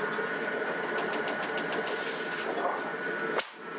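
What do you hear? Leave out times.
Machinery running with a steady drone and two constant tones.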